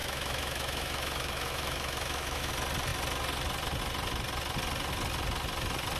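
Isuzu Panther diesel engine idling steadily with a fast, even clatter, running smoothly after a rebuild on reused cylinder liners.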